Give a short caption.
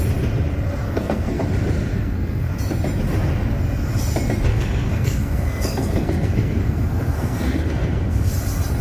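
Union Pacific double-stack intermodal train's well cars rolling past close by: a steady, loud rumble of steel wheels on rail with repeated clicks and knocks, and a few brief high wheel squeals.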